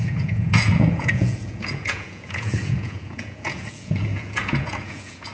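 Drain-cleaning cable being fed and worked down a floor drain blocked with hardened grease, scraping and knocking against the drain opening in irregular clicks over a low, uneven rumble.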